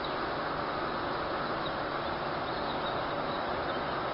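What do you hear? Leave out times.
Steady road, tyre and engine noise of a car driving slowly, heard from inside the car.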